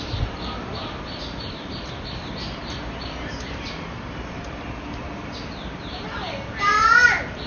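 A child's voice calls out once, briefly and loudly, near the end, over a faint, rapid chirping of about four chirps a second and steady outdoor background.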